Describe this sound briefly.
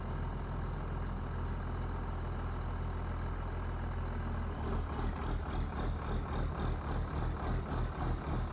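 Allis-Chalmers 7040 tractor's turbocharged six-cylinder diesel engine running steadily.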